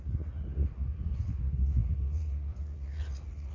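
Wind buffeting a phone's microphone, heard as a low, uneven rumble that settles into a steadier drone about halfway through.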